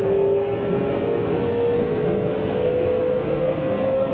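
Keihan 9000-series electric train running, with the traction motors' whine rising steadily in pitch as the train accelerates over a steady rumble of wheel and running noise.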